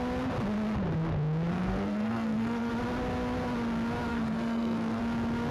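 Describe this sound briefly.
Autocross race car engine heard from inside its cockpit, very loud, revving up over and over and dropping back sharply at each gear change or lift for a corner.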